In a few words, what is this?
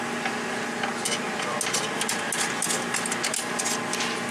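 ratchet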